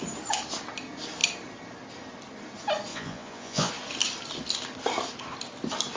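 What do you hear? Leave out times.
Two dogs, an adult and a puppy, play-fighting: short yips and whimpers among scattered sharp clicks and scuffles of paws and mouths.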